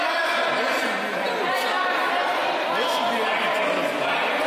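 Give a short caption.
A basketball bouncing on a gym floor amid many overlapping voices of players and spectators, all echoing in a large gymnasium.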